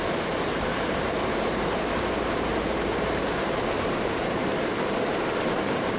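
Whitewater river rapids rushing: a steady, unbroken noise of churning water.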